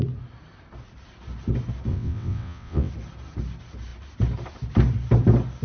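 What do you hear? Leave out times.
Hand rubbing wax into a wooden pine tabletop with back-and-forth strokes, in spells with short pauses.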